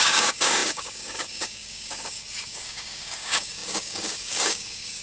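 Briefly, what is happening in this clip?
Compressed-air blow gun blowing loose sand out of the mould cavities in a green-sand casting flask.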